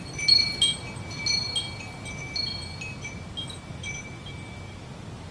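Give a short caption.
Wind chimes ringing in irregular, overlapping strikes of a few high notes.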